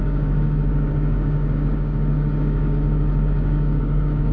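Diesel engine of a CAT backhoe loader running steadily with a deep hum, heard from inside the cab while the backhoe arm is worked hydraulically from the joysticks.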